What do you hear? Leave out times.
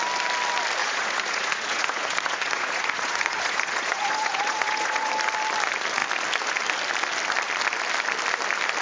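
A large theatre audience applauding steadily, with scattered whoops and cheers.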